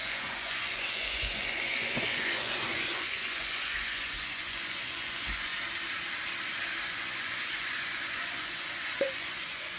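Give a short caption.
Water running from a handheld shower head into an inflatable baby bath.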